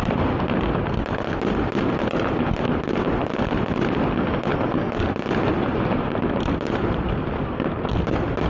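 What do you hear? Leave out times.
Fireworks display: a dense, continuous run of sharp cracks and shell bursts.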